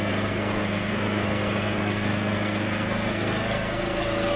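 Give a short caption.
Goggomobil microcar's two-stroke twin-cylinder engine running at a steady pace while driving, heard from inside the car.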